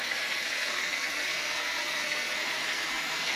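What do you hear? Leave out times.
Band sawmill running steadily, its band blade sawing through a teak log, with a constant machine drone and a faint held whine.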